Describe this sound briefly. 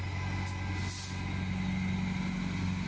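Adelaide Metro 3100-class diesel railcar pulling away from the platform.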